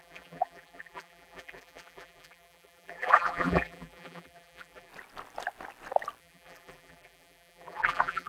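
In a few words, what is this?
owl bathing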